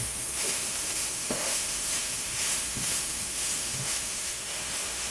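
Shredded napa cabbage and carrots sizzling in hot oil in a sauté pan while being stirred with a wooden spatula: a steady frying hiss with a few soft scrapes and taps of the spatula.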